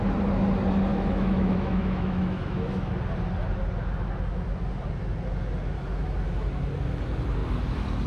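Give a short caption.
A motor vehicle engine running close by, its low hum shifting in pitch a few times, over general road-traffic noise.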